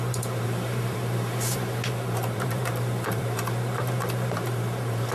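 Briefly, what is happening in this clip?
Typing on a computer keyboard: scattered, irregular key clicks over a steady low hum.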